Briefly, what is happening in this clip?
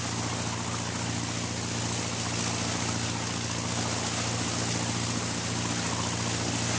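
A 27 ft cabin cruiser's 50 HP diesel engine running at a steady speed, heard on board, with the rush of the stern wash.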